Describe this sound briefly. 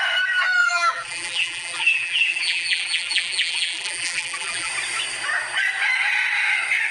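Farmyard ambience: a rooster crowing and hens clucking, with small birds chirping throughout.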